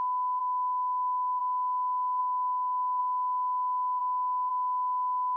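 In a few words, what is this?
test tone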